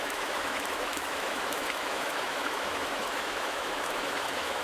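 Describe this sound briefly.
Shallow, fast river water rushing.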